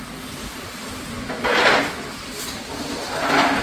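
Restaurant dining-room ambience: a steady low hum, with two short swelling rushes of noise, one about one and a half seconds in and one about three and a half seconds in.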